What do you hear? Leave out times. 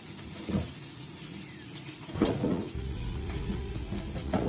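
Food sizzling steadily in a frying pan on a gas burner.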